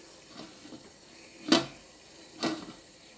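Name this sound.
frying pan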